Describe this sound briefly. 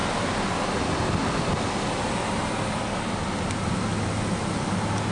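A vehicle engine idling steadily.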